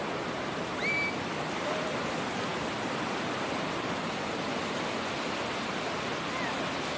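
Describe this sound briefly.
Rough sea surf breaking on a beach: a steady rushing wash of waves.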